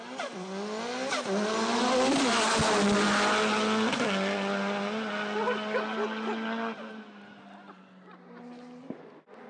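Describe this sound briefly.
Hill-climb race car approaching at full throttle.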